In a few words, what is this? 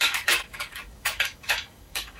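hand handling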